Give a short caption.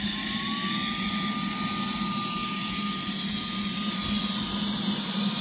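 Saker 3-in-1 mini handheld vacuum cleaner running steadily, its nozzle worked over a perforated plastic dust filter.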